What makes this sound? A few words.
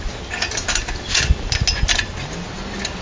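wire pan support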